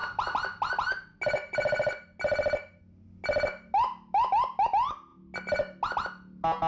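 Custom police-escort siren kit (Whelen Dozer-style IC kit, 30-watt module driving a 15-watt speaker) sounded in short taps: quick rising chirps alternate with brief flat horn blasts, a string of loud bursts with short gaps between them.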